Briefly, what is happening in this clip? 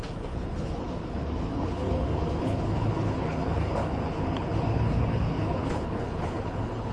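Heard from inside a city bus.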